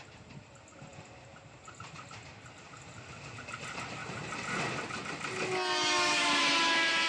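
Tokyo Metro 6000-series electric commuter train approaching and passing close by, its running noise growing steadily louder. About five and a half seconds in it sounds its horn, a blast of under two seconds whose pitch drops as the train goes by.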